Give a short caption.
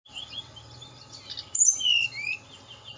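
Tledekan gunung (hill blue flycatcher type) singing.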